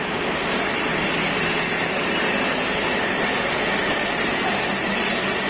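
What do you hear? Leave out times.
CNC milling machine with a Fanuc 0M control running and cutting a part, its spindle driven by a VFD at a single speed in place of the original spindle servo drive. The machine noise is steady, with a thin high whine throughout and a lower hum that comes and goes.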